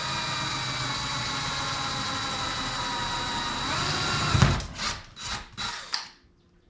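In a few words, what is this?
cordless drill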